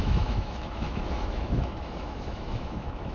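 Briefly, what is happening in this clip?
Wind buffeting the microphone of a GoPro on a moving bicycle: an uneven low rumble that swells in gusts, over steady riding noise.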